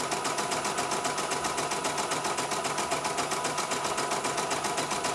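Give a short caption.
CNY E900 portable embroidery machine stitching a design from its hoop: a fast, even needle rhythm that runs steadily without a break.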